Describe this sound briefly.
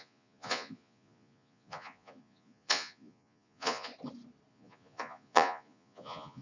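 Epson WorkForce WF-3540 inkjet printer mechanism running its first-time ink-charging initialization: irregular clicks and clacks as the print-head carriage and its gears shift about.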